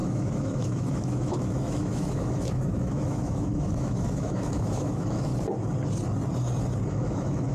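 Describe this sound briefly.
Towboat's engine running steadily at idle while the boat holds position.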